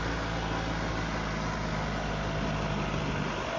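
New Holland 3630 TX Plus tractor's three-cylinder diesel engine running steadily under load while pulling. A steady higher whine comes in near the end.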